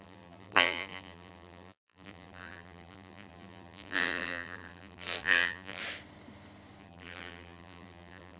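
Puppy sniffing and snuffling: several short sniffs, mostly in the middle of the stretch, after a single sharp sound about half a second in.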